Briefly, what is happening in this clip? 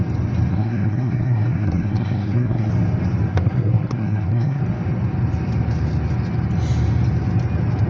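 Car on the road heard from inside the cabin: a steady low rumble of engine and road noise.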